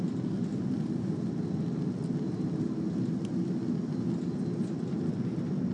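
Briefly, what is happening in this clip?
Steady low roar of jet engines and rushing air inside an airliner cabin, descending to land with flaps extended.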